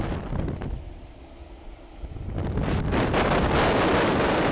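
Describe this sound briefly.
Heavy wind buffeting a camera microphone held out of the window of a moving train, a constant rushing roar that drowns out other sound.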